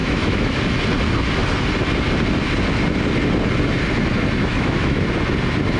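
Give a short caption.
Yamaha Ténéré 700's parallel-twin engine running at a steady cruising speed, mixed with wind rush over the microphone.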